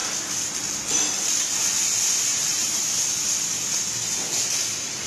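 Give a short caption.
Robotic arc welding: the welding robot's torch lays a weld on a steel frame, a steady hiss.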